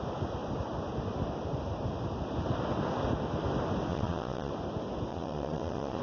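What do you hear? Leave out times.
Small Lake Michigan waves breaking and washing up a sandy beach: a steady rushing surf that swells and eases gently as each wave comes in.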